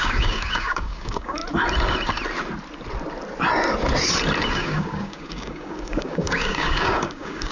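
Spinning reel being cranked in short bursts of winding, about four in all, recovering line against a hooked fish.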